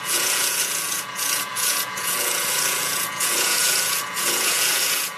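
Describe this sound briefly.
Turning tool cutting into a large wooden blank spinning on a wood lathe: a continuous rough scraping of shavings being torn from the wood, with a faint steady hum underneath.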